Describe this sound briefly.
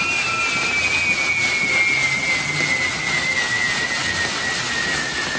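Castillo fireworks tower burning.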